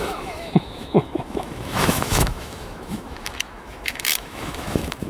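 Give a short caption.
Hand work on engine ignition parts: clicks and knocks of plastic coil pack connectors and plug leads being handled and pushed on.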